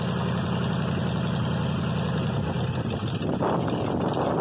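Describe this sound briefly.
Cold-started 454 big-block Chevy V8 with a Holley carburetor and no choke, idling.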